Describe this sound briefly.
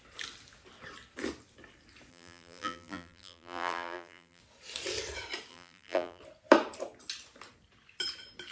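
Spoons and chopsticks clinking and scraping against ceramic bowls and a pan of fried rice while eating, in irregular short clicks with brief gaps between them.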